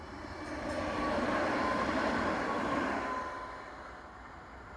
Soundscapes > Urban
The sound of a passing tram recorded on a phone in Tampere